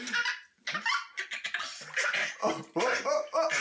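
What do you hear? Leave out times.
Toddler laughing in repeated bursts of belly laughs and giggles.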